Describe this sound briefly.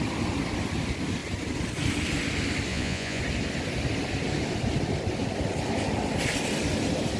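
Wind rumbling on the microphone over a steady outdoor background hiss.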